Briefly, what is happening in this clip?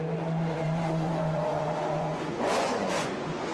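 McLaren F1 GTR's BMW V12 race engine running at steady, low revs, its pitch stepping to a new level a couple of times.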